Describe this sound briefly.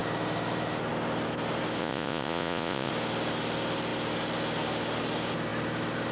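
Steady drone of a light high-wing airplane's engine and propeller, heard from inside the cabin. The sound shifts abruptly a few times where the recording is cut.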